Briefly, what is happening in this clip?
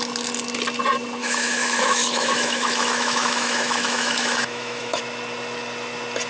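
Shirataki noodles plopping out of their plastic bag into a metal mesh strainer in a stainless steel sink, with rustling and small clicks.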